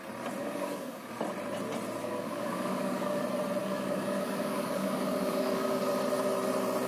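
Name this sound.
backhoe loader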